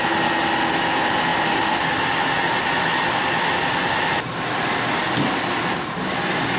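Steady mechanical whir: an even rushing noise with a faint steady hum in it. It dips slightly about four seconds in.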